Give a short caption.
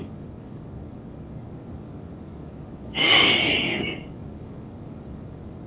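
Audible breaths against near silence.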